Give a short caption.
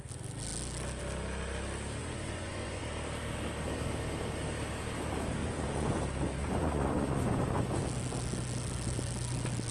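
Motorcycle engine running while riding, with a rush of wind and road noise.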